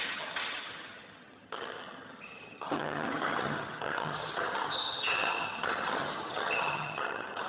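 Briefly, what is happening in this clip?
Table tennis rallies: the ball clicking back and forth between paddles and table in quick strings of ticks, with short pauses between points.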